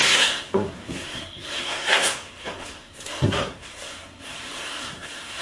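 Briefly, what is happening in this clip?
Hand work on the plywood kayak hull: irregular rubbing, scraping and knocks on the wood.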